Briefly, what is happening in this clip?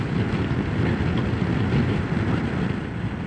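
Wind rushing over the microphone of a rider on a Ducati Multistrada 1200 motorcycle at road speed: a steady, fluctuating low rumble with no clear engine note.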